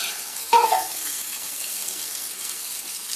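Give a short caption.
Masala-coated fish pieces sizzling steadily on a hot tawa.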